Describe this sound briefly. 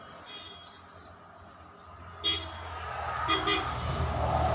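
Road traffic.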